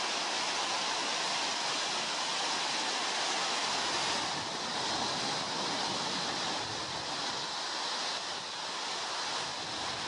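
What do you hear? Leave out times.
Sea surf breaking and washing up a sandy beach.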